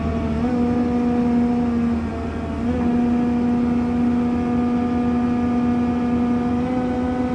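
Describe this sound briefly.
Hyundai R215L excavator's diesel engine and hydraulic system running under load while the boom is raised and lowered; the tone steps up and down several times as the hydraulic controls are worked. The boom is lifting again now that its stuck control-valve spool has been cleared.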